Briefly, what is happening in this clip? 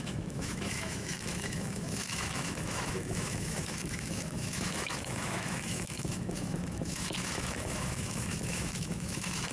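Soft, dry, gritty sand-clay blocks being crushed and crumbled by hand, with a steady crunchy crackle of grit pouring onto the blocks below. Sharp cracks sound where chunks break.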